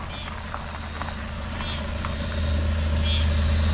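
A vehicle engine idling with a steady low hum that gets somewhat louder about two and a half seconds in. Short high chirps recur about once a second over it.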